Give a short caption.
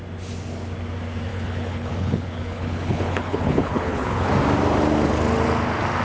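Level-crossing warning bell ringing steadily over a low steady hum from the idling locomotive.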